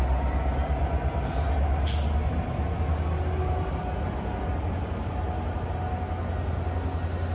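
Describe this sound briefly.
Union Pacific GP60 and GP40-2 locomotives' EMD two-stroke V16 diesels running as a slow freight train passes.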